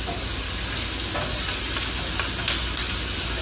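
Onions and spices gently sizzling in melted butter in a skillet over low heat, while a silicone whisk stirs them, with a few light clicks against the pan.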